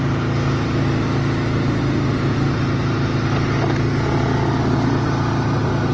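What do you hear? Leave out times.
ATV (quad bike) engine running under way, its pitch shifting up and down with the throttle.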